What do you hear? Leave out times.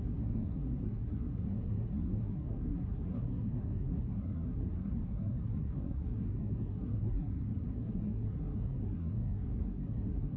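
Steady low cabin drone of a Boeing 737-800 on final approach with flaps extended: its CFM56-7B engines and the airflow past the fuselage, heard from a window seat, without change.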